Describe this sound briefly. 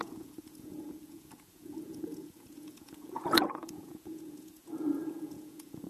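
Muffled underwater sound picked up through a camera held below the surface: a low rush of water and bubbling.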